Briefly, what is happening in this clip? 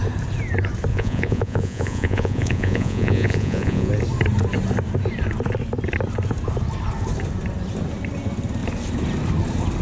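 Outdoor ambience: indistinct voices of people nearby over a steady low rumble, with scattered small clicks.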